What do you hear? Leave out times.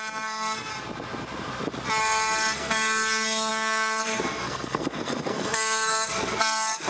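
Truck air horns sounding again and again from a passing convoy of prime movers.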